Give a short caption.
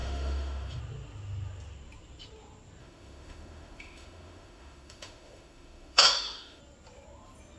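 Cream being scraped out of a tin can into a stainless steel bowl with a spatula, with soft handling noise and two sharp metallic clinks.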